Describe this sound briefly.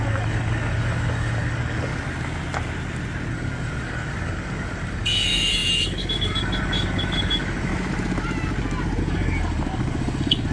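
Car and motorcycle engines running at low speed as vehicles roll slowly past, with people talking in the background.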